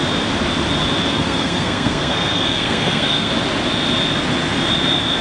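Fire engine running parked at the scene: a loud, steady engine drone with a constant high whine over it.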